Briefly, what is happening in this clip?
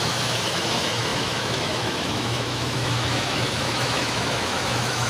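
Several Lionel three-rail O-gauge toy trains running on a layout: a steady rolling rumble of wheels on metal track.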